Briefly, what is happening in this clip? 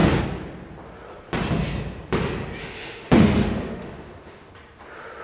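Boxing gloves punching a hanging heavy bag: about a dozen hard thuds, some single and some in quick pairs, each ringing out briefly in the room.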